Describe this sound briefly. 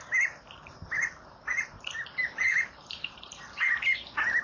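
Young ducks peeping.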